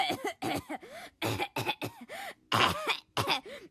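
A person voicing choking sounds: a run of about ten short, strained coughs and gagging gasps, each pitch rising and falling, with brief gaps between them.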